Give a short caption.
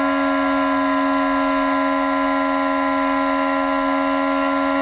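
A model airplane's motor and propeller, heard from on board, whining steadily at high throttle.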